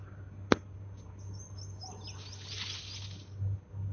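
A rustling, shivering hiss that swells and fades in the second half, the sound of a peacock shaking its fanned train feathers as it displays, with a small bird chirping a quick run of about eight short high notes over it. A single sharp click comes early on.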